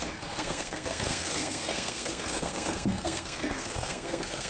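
Plastic sled sliding fast over packed, groomed snow: a steady scraping hiss, with one sharp knock about three seconds in.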